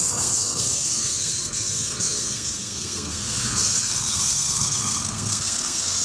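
Homemade propane burner fed with unvaporized liquid propane, burning as a long jet of flame with a loud, steady hiss over a low rumble. The liquid gas reaches the flame before it can vaporize, which makes the flame 1–2 m long.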